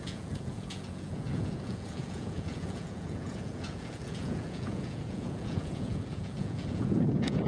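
Car driving on a bumpy dirt track: steady rumbling tyre and road noise with scattered knocks and rattles from the bumps, and wind buffeting the microphone held at the open window. It swells louder near the end.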